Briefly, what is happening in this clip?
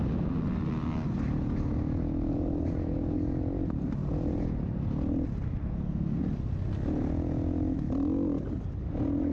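Motocross bike engine revving hard and falling back again and again as the rider accelerates and shuts off between corners.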